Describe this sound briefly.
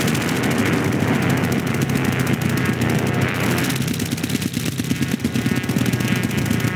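Scattered clicks and cracks.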